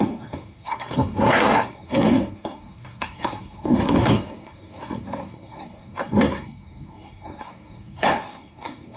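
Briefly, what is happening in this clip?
A screwdriver working the screws of a plastic portable radio's case and the radio being handled and set down on a wooden bench.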